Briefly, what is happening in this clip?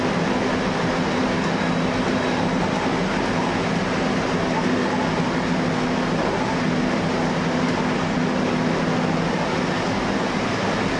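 Electric train running steadily along the track, heard from inside the driver's cab: a constant rumble of wheels on rail with a steady low hum under it.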